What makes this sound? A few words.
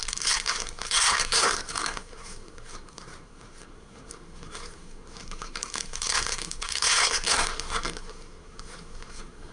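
card pack wrapper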